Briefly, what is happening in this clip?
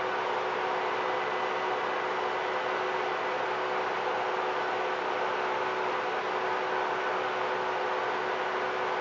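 Steady hum and hiss of video projector cooling fans, with several faint whining tones held level throughout.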